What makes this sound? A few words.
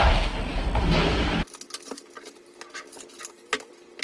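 plastic wrap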